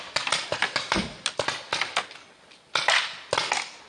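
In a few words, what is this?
paintball marker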